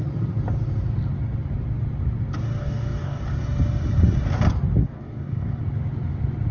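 Polaris Ranger 900 XP side-by-side's twin-cylinder engine idling steadily. A click comes a little under two and a half seconds in, followed by a higher whine for about two seconds.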